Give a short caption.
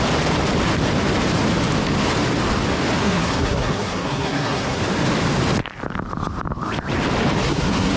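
Breaking surf and white water rushing around a kayak as it rides in through the shore break, with wind buffeting the microphone.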